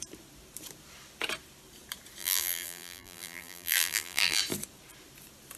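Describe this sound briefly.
Hands handling wrapped candy rolls and sticky tape against a plastic drink bottle: scattered small taps, clicks and crinkles.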